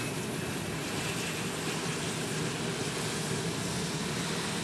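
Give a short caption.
Pilatus PC-12's PT6A turboprop engine starting up: a high turbine whine climbs steadily in pitch as the engine spools up and the propeller begins to turn. The engine grows louder throughout.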